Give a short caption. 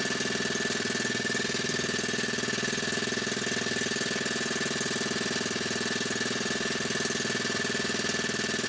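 Small boat engine running steadily at an even speed: a constant drone with a steady high whine above it.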